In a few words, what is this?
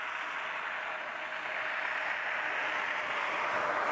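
river water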